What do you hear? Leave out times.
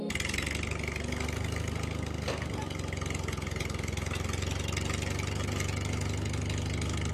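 Small motor of a homemade mini tractor running steadily.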